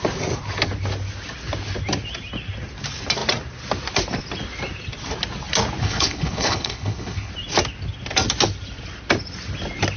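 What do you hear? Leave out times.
Split-bamboo strips clicking and clattering against one another as they are woven into a flat mat, in irregular sharp clacks.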